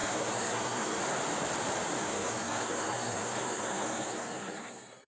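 Fast water rushing through a concrete lake outlet channel with the sluice open, a steady even rush. It fades near the end, then cuts off suddenly.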